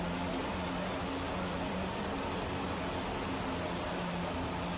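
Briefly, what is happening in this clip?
Loud, dense, steady din of many video soundtracks layered over one another, blurred into one wash of noise with a few steady low hums running through it.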